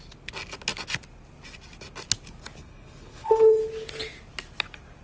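Close handling noise on a phone's microphone: scattered clicks and rubbing. A brief steady tone sounds a little past halfway and is the loudest moment.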